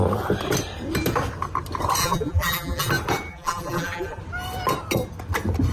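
Domestic cats meowing, a couple of short calls, among repeated clinks and knocks of food dishes being handled at feeding time.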